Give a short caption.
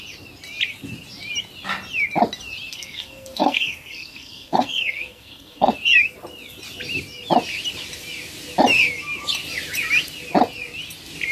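A flock of peafowl chicks peeping continuously in many short, high chirps while they feed.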